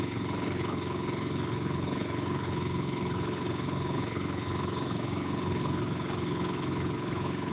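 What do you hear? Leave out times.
Engine of a wooden outrigger boat running steadily under way, a continuous unchanging drone.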